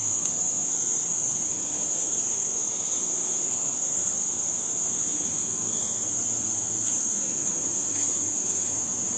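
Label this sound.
insects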